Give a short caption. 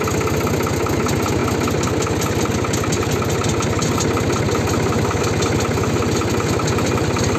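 Tractor engine running at a steady speed under way, heard from the driver's seat, with a fast, even firing beat.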